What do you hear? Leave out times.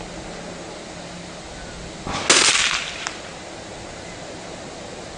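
Rifle shots on a covered range.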